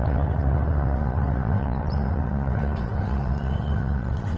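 Steady low engine drone that fades slightly, with a few faint clicks.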